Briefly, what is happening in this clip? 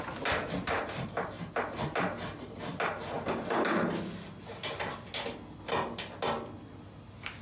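Irregular clicks, taps and knocks of a screwdriver working screws out of a washing machine's metal front panel, with a few louder knocks among them.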